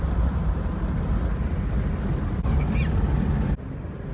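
Infiniti G35 coupe's 3.5-litre V6 running through a Motordyne Art Pipes and Shockwave exhaust, heard from inside the car on the move: a loud, deep exhaust rumble. About three and a half seconds in, it cuts abruptly to a quieter, steady cruising drone.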